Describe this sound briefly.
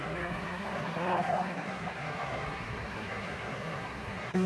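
Fire engine's diesel engine running steadily, with a low pulsing throb and a steady hum.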